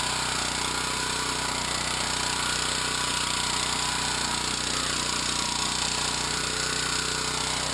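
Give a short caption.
AXO Garden two-wheel tractor's small petrol engine running steadily under load while its rear rototiller tines churn through garden soil.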